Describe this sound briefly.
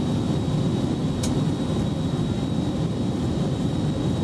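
Airbus A321 cabin noise in flight: the steady roar of jet engines and airflow heard through the fuselage, with a faint high-pitched whine held underneath.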